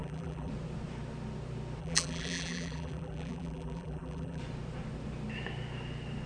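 Steady low hum of a quiet room, with one short, sharp breath in through the nose about two seconds in.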